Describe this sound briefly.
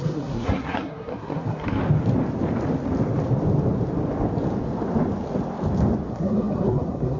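Thunder rumbling and rolling almost without pause, swelling and fading, over steady rain.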